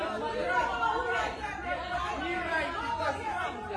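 Crowd of protesting vendors talking and arguing over one another, several voices at once with no single clear speaker.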